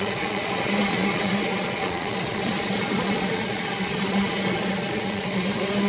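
Greater Anglia Class 379 Electrostar electric multiple unit passing a station platform: a steady rush of wheels on rail and moving air, with a steady electric hum under it.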